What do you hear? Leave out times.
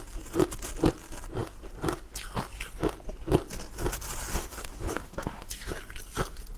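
Close-up chewing of a mouthful of crumbly frozen food: a quick, steady run of crunches.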